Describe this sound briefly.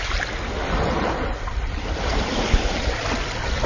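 Steady wash of small sea waves on a sandy beach, with a low rumble under it.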